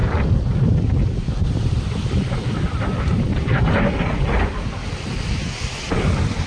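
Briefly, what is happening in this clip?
Strong wind buffeting the microphone as a low rumble, over choppy sea waves slapping and splashing against a steel pontoon barge.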